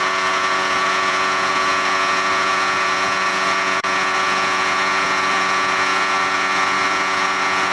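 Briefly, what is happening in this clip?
Yamaha 130 hp two-stroke V4 outboard idling.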